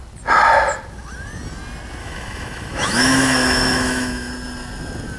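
Electric RC plane's brushless motor and propeller spinning up about three seconds in with a rising whine, holding a steady hum for about a second for takeoff, then easing back. A short, loud burst of tones comes about half a second in.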